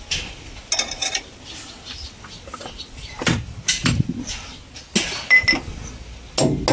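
Metal parts clinking a few times as they are fitted into a backhoe loader's planetary axle hub, then about two-thirds of the way in a fast, even run of hammer blows on steel, about three to four a second, each ringing.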